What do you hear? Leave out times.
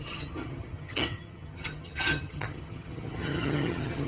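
Steel truck leaf-spring leaves clinking and clanking against each other as they are handled and laid out by hand: about half a dozen sharp metallic hits with a brief ring.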